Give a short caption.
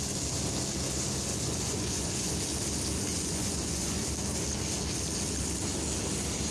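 Water from a hose spraying and splashing over a concrete roof slab as it is rinsed, over a steady rumble and a low hum.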